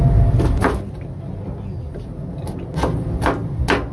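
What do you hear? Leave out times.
A kitchen knife paring the skin off a potato over a low steady rumble.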